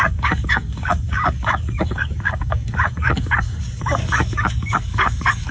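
Ducks quacking in a run of short calls, about three or four a second, with a steady low rumble underneath.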